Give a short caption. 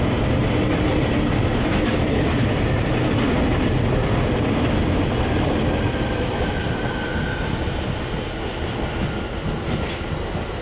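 Freight train wagons rolling past on the main line.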